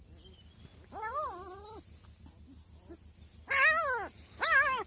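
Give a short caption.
Newborn Kangal puppies, about a week old, crying: a string of about six high, wavering cries that rise and fall in pitch.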